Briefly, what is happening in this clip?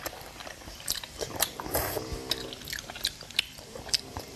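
Close-miked eating of thick, chewy noodles in chili sauce: wet chewing and slurping with many small sharp clicks.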